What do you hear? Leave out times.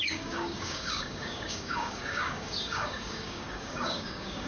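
Budgerigars chirping and chattering.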